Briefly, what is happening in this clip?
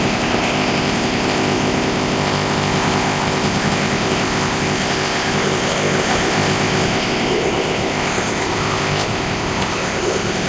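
Engine of a truck-mounted aerial work platform running steadily at idle, a continuous hum that shifts slightly in pitch a few times.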